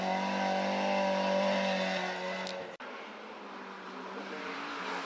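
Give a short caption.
Rally car engines revving hard on an icy stage. The note climbs, drops with each gear change or lift of the throttle, and climbs again, swelling as a car comes close.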